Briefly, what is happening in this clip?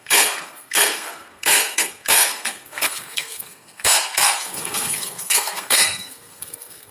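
A husked coconut being cracked open by striking its shell with a blade.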